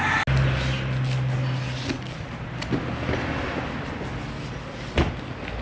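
Cardboard box being handled as parts are lifted out from inside it: rustling and scraping with scattered light knocks, and one sharper thump about four and a half seconds in.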